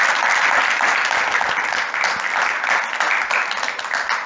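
Audience applauding with dense, steady clapping that gradually fades toward the end.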